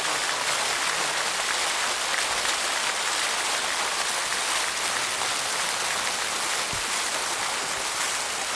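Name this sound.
fountain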